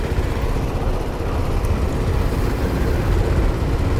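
A motorcycle on the move: steady, loud wind rumble and road noise over the engine's hum.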